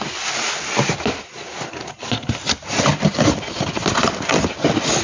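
Cardboard shipping box being torn open and handled by hand: a tearing rush of cardboard and packing tape, then irregular crackles and snaps of cardboard and paper, the sharpest just over a second in.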